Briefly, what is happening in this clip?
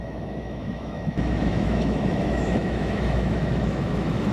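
Class 57 diesel locomotive hauling a train of coaches, growing louder as it approaches.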